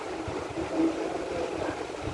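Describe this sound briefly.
Steady background rumble of a restaurant dining room, with faint, brief, indistinct sounds mixed in.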